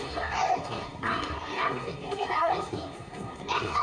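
Young children's high-pitched voices speaking lines, in short phrases with pauses between.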